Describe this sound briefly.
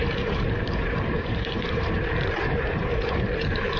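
Riding noise from a gravel bike on a dirt road: a steady rush of wind on the action camera's microphone mixed with tyres rolling over the surface, with scattered small clicks and rattles.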